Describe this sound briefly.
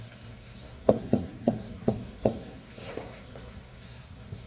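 Marker writing on a whiteboard: a single tap.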